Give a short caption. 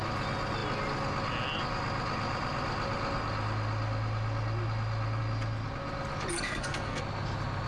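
John Deere 4555's six-cylinder diesel running steadily, heard from inside the cab, with its exhaust going out through a straight chrome pipe and no muffler.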